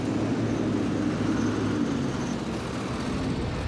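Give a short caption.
RG-31 mine-protected armoured truck driving, its engine droning steadily under loud road and cabin noise.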